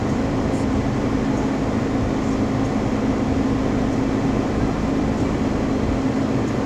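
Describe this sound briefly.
Steady low hum inside a vehicle's cabin as it crawls slowly over sand and rock and comes to a stop, with no change in pitch.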